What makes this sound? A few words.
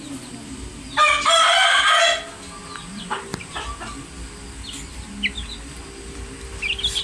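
chicken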